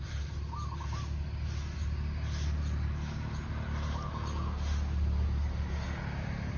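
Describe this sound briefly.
Birds calling.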